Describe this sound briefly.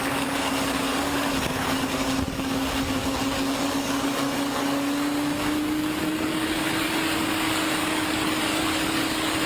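TBS Discovery quadcopter's brushless motors and propellers buzzing in flight, heard from the onboard camera, over a steady rush of air across the microphone.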